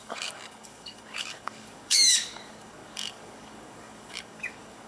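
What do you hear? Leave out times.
Sun conures calling: a few short chirps.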